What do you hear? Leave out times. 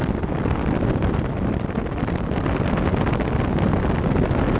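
Airflow rushing past a camera mounted under a Grob 103 glider's fuselage while on aerotow: a loud, steady wind noise on the microphone, heaviest in the low end.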